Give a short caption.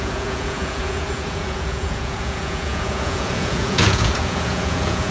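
Steady low rumble and hiss of a parked airliner's cabin.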